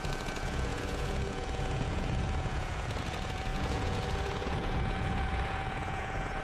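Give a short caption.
Film battle sound: rapid automatic rifle fire in dense volleys over a heavy continuous low rumble, with a few sharper single shots standing out and a steady high tone held underneath.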